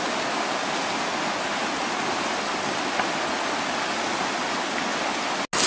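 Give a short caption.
Rushing river water, a steady hiss.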